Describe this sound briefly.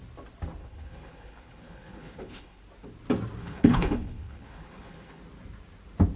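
Cupboard or closet door and things being handled: about six separate knocks and thumps with rustling between them.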